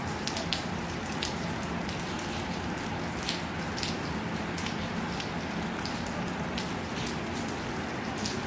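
Scattered raindrops ticking irregularly on a nearby surface, one to three a second, over a steady low background hum.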